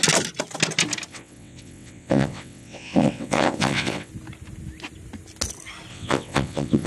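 A red drum flopping and thumping against a boat deck while it is handled and laid out for measuring, giving a run of irregular knocks and clatters.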